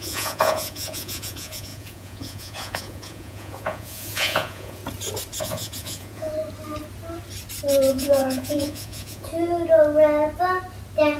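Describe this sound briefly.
Felt-tip marker scribbling back and forth on paper, colouring in a large area with quick repeated strokes.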